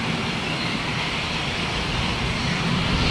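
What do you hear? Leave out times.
Steam locomotive 7029 Clun Castle, a GWR Castle-class four-cylinder 4-6-0, making a steady, loud roar of steam over a low rumble.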